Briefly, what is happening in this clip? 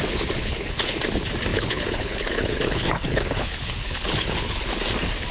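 Mountain bike riding down a rough dirt trail: wind rushing over the microphone, tyres rolling over bumpy ground, and the bike's chain and frame rattling constantly.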